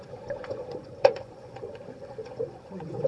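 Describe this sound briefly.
Underwater sound of an underwater hockey game in a tiled pool, heard through the water.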